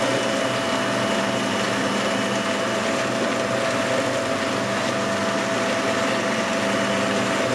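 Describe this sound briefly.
Electric workshop machinery running steadily: a motor with a steady whine over a rushing noise.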